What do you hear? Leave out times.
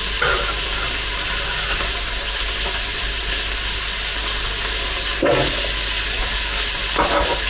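Chopped dry-cure bacon sizzling in hot oil in a Ninja Speedi's cooking pot, a steady hiss.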